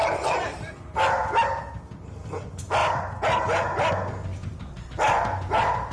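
Young white German Shepherd barking repeatedly in quick runs of two or three barks about half a second apart. These are aggressive guarding barks aimed at a visitor who has just come in.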